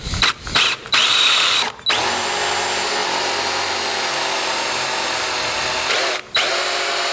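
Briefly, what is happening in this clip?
Cordless drill boring holes in a walnut blank with a Forstner bit.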